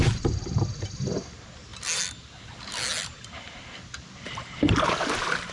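Hollow knocks and bumps of gear against a plastic sit-on-top kayak hull while a fish is being played, then one sudden loud splash about four and a half seconds in.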